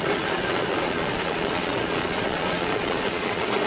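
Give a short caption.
Horizontal metal-cutting bandsaw running and sawing through a piece of steel railroad rail.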